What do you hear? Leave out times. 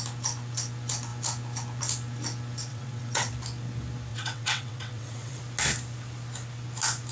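Irregular small clicks and taps of a screwdriver and loose parts against a laptop's opened plastic case and internal parts as it is taken apart, over a faint steady low hum.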